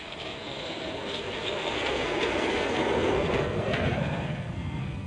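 Eurofighter Typhoon's twin EJ200 turbofan jet engines as the fighter passes low overhead on its approach to land: a jet roar that builds to its loudest about three seconds in, then drops in pitch and fades as the aircraft goes by.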